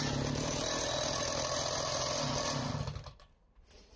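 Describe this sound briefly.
Stihl 045 AV 75 cc two-stroke chainsaw idling steadily.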